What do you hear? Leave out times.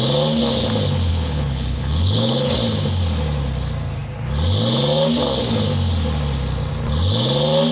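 Ford Mustang 4.0-litre V6 through a true dual exhaust with no H-pipe or X-pipe, revved again and again from idle.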